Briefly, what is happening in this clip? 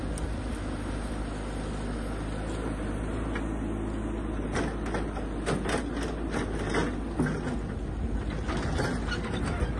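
Caterpillar tracked excavator's diesel engine running steadily, with many sharp cracks and knocks scattered throughout as the bucket works through cut brush and branches.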